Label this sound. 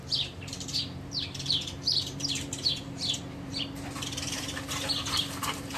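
bird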